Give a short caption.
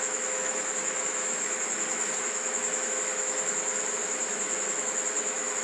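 Steady high-pitched whine over a faint low hum.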